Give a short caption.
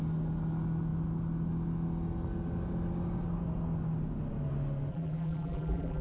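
BMW 318ti Cup race car's four-cylinder engine held at high revs under hard acceleration, with short drops in pitch at gear changes.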